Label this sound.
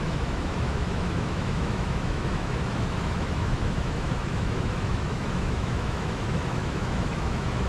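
waterfall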